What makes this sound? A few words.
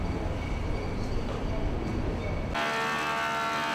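planer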